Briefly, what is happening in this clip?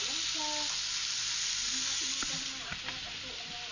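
Whole fish sizzling on a hot griddle plate.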